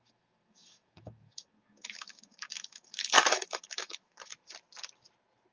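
Foil trading card pack torn open and crinkled in the hands: a dense run of crackling about two seconds in, loudest near the middle, then a few light ticks.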